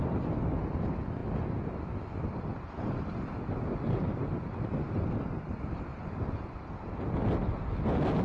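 Wind buffeting the microphone: a loud, steady rumbling noise that swells louder about seven and a half seconds in.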